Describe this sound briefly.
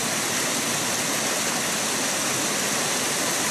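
Fast mountain creek rushing over rocks in whitewater.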